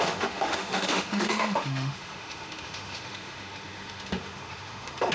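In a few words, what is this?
frying pan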